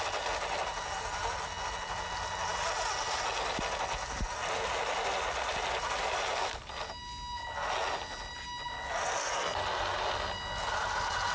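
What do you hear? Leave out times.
Radio-controlled miniature truck's small electric motor and gears whirring steadily as it drives over a rough gravel-and-dirt track.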